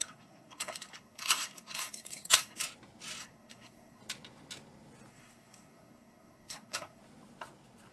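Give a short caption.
Small metal screws and a Phillips screwdriver clicking and scraping against the NVR's metal case as the hard-drive mounting screws are started. The light clicks come irregularly.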